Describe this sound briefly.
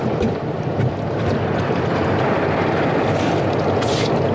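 Steady wind on the microphone and water around a small fishing boat.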